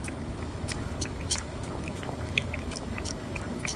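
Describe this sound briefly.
Ragdoll cats licking purée treat from a squeeze tube.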